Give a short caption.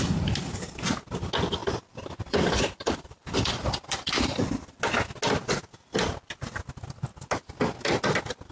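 Irregular clicks, snaps and light knocks of hard plastic as the upper grille cover's push-pin clips are pried loose with pliers.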